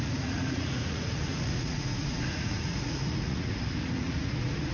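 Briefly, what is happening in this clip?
Fried instant noodle production line running: a steady low hum of drive motors and conveyors under an even hiss, with a thin high whine and a few faint ticks.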